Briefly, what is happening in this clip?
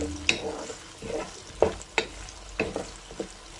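Sliced onions, garlic, ginger and whole spices frying in oil in a karahi with a light sizzle.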